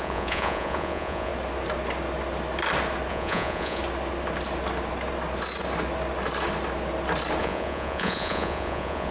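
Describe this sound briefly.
Irregular sharp clicks and light knocks of wiring and a small hand tool being handled while a power lead is fastened to the car battery's positive terminal, over a steady low hum.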